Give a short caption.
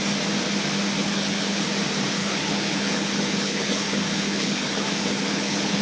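Fat sizzling in a hot pan: a constant, even hiss, with a steady low hum underneath.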